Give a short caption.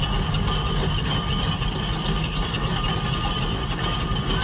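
A heavy engine running steadily at idle, a low rumble with faint rapid ticking over it.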